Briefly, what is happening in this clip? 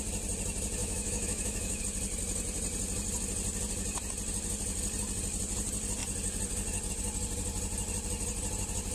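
Four-carburettor motorcycle engine idling while its carburettors are being synchronised.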